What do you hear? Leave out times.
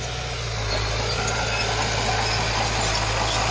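Diesel engine of a Komatsu D20P crawler bulldozer running steadily at work.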